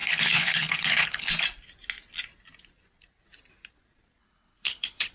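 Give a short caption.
Small plastic dolls and their soft plastic clip-on dresses handled in the hands, in bursts of rapid clicking, rattling and scraping with pauses between.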